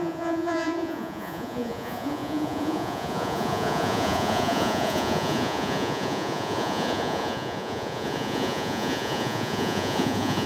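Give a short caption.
Passenger train running through a station at speed.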